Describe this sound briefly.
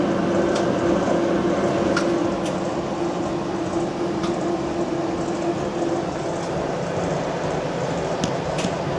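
700 W microwave oven running with its magnetron on, a steady hum over an even fan whir.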